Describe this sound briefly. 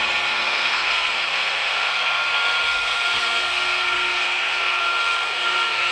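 DeWalt corded circular saw running steadily with a motor whine as it cuts through an OSB sheet.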